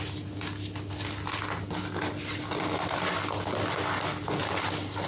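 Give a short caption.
A gym chalk pie being crushed and crumbled between the fingers: dense, irregular crunching and crackling as the block breaks apart and is squeezed into loose powder. The crunching comes in bursts with quieter stretches between.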